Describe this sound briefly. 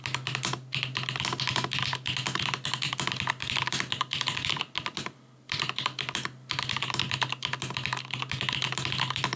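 Typing on a 40% mechanical keyboard with Gateron CJ linear switches, its PCB gasket-mounted on O-rings in a stacked acrylic case. Dense runs of fast key clacks with brief pauses.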